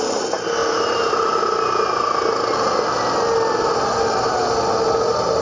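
DeWalt D28710 14-inch abrasive chop saw. The grinding of its wheel through steel square tubing stops about half a second in. The motor and wheel then coast down, their whine falling steadily in pitch.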